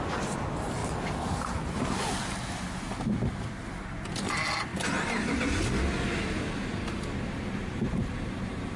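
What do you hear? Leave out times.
A few door clunks and clicks.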